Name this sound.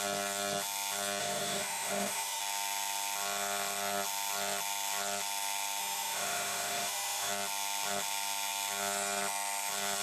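engraving pen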